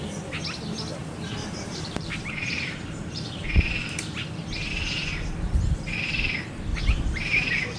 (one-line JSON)
{"title": "loading... - Jerusalem Botanical Gardens", "date": "2018-04-30 12:53:00", "description": "Birds and frogs at the Jerusalem Botanical Gardens", "latitude": "31.79", "longitude": "35.25", "altitude": "824", "timezone": "Asia/Jerusalem"}